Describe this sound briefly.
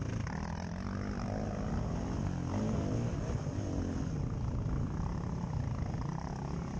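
Yamaha dirt bike engine running hard under changing throttle on a trail ride, its pitch rising and falling, heard close up from a helmet-mounted camera.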